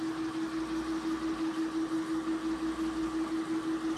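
A steady machine hum holding one constant tone over a hiss, pulsing regularly about four times a second.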